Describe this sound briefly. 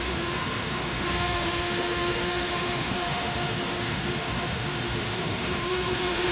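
SJRC F11 4K Pro quadcopter's brushless motors and propellers humming steadily in flight.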